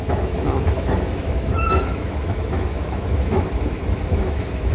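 Airport escalator running, a steady low rumble with faint ticks from the moving steps. A brief high beep sounds about two seconds in.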